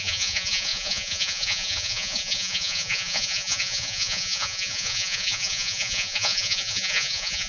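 Batter-coated tofu deep-frying in hot oil in a wok: a steady, fine crackling sizzle.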